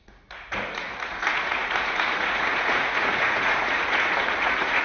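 Audience applauding: the clapping starts about half a second in and swells to a steady level within the next second.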